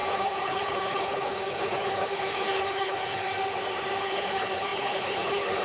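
Empty ore wagons of a long freight train rolling steadily past, a continuous rumble and rattle of wheels on rail with a steady ringing tone running through it.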